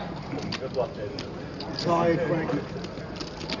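Poker chips clicking irregularly as a player stacks a freshly won pot, with quiet voices at the table about halfway through.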